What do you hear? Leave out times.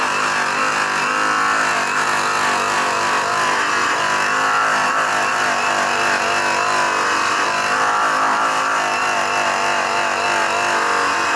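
Makita electric polisher spinning a yellow airway buff against an aluminum wheel, a steady high motor whine with the hiss of the buff on the metal, while buffing out black residue with rouge.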